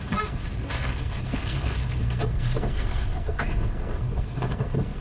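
Cloth rubbing and wiping over a stainless-steel range hood, with scattered knocks and scrapes against the metal, the sharpest about three and a half seconds in.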